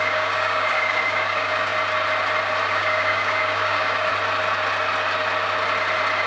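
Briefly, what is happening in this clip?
Metal lathe running at a steady speed with a constant whine, a cutting tool working inside the bore of a small turned part.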